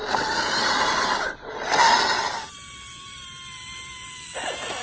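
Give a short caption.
Electric motors of an MN86K RC crawler whining under load as it crawls through mud on its winch line: a 540 motor driving metal gears.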